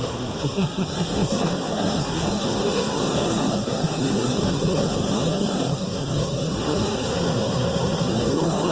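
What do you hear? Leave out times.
Automatic car wash spraying water and foam over the car, heard from inside the car.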